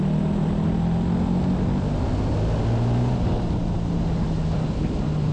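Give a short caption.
SA250 racing kart's engine heard from the driver's seat, revving up and dropping back over and over as it accelerates and lifts off through the laps.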